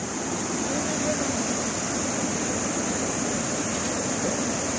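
Steady rush of flowing water, an even, unbroken noise like a nearby mountain stream or river.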